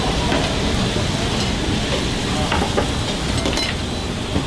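Rice and toppings sizzling on hot iron plates: a steady frying hiss, with a few sharp clinks of metal tongs against the plates.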